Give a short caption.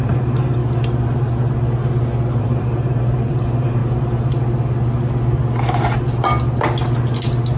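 Metal measuring spoons clinking against spice jars and a ceramic bowl, with scattered sharp clinks and stretches of rattling as the spices are scooped and tipped out. A steady low hum runs underneath.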